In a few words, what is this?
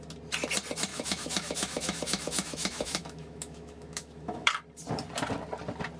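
balloon pump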